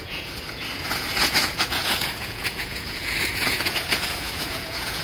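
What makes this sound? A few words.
dry leaves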